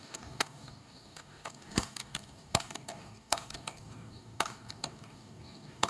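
A pump BB gun being handled, making a string of sharp, irregular clicks and knocks, about fifteen over six seconds.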